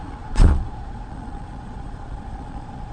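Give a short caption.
Semi truck's diesel engine idling steadily, a low hum with a few steady tones, heard from the dashcam inside the cab.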